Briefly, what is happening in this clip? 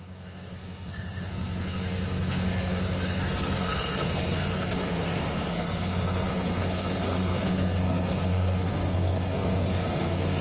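New EMD SD70ACe diesel-electric locomotives, two-stroke V16 engines, working at high throttle as they pass pulling a loaded hopper train. The sound is a steady deep engine drone over the rumble of steel wheels on rail.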